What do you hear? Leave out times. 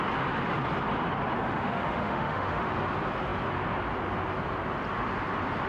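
Airbus A330-243's Rolls-Royce Trent 700 turbofans running at taxi power.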